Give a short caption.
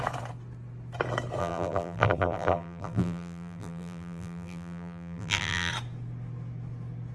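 Alphabet-shaped chicken nuggets tipped out of their box, clattering into a baking dish in two bursts of hard clicks.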